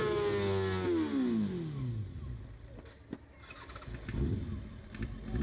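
Sport motorcycle engine at the end of a burnout: held at high revs, then the revs fall away over about two seconds to a low idle, with short throttle blips near the end.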